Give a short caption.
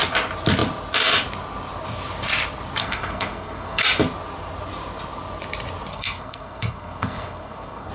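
Lego bricks being handled and pressed together: a scattering of sharp plastic clicks at irregular intervals.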